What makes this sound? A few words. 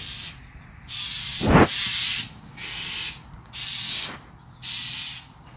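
songbird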